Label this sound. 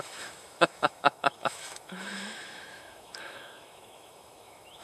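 laughter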